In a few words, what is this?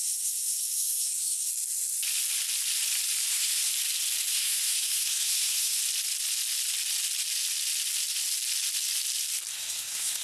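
frying food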